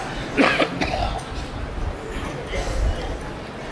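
A single short cough about half a second in, then a pause with only a low hum and room noise.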